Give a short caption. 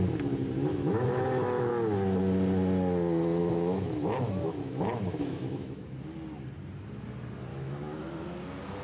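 Alfa Romeo 155 V6 TI racing car's V6 engine revving hard, the pitch climbing and falling again and again through throttle blips and gear changes.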